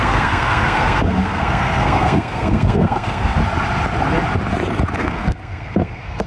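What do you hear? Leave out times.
Water rushing and an inflatable tube rumbling and knocking down an enclosed water slide, heard through a phone in a waterproof pouch with wind on the microphone.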